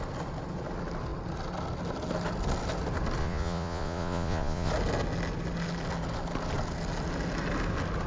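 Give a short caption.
Longboard wheels rolling steadily over rough asphalt, a continuous road rumble.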